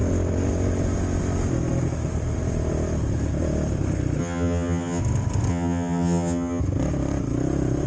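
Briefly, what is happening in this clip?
Off-road motorcycle engine running under way, its pitch rising and falling over and over as the throttle opens and closes.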